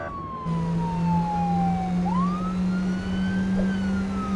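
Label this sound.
police siren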